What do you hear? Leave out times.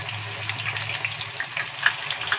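Stuffed tofu pieces frying in hot cooking oil in a wok.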